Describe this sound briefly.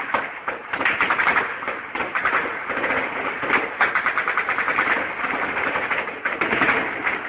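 Heavy automatic gunfire: a few short bursts.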